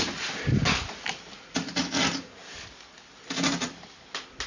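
Hands rummaging through broken glass and burnt debris on a floor: irregular clinks, rattles and scrapes every second or so.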